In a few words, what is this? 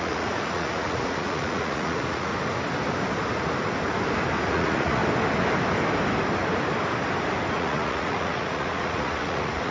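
ocean surf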